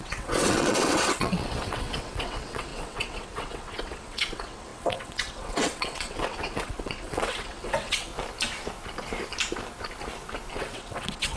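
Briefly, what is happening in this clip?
Thick instant ramen noodles slurped in two long, loud pulls.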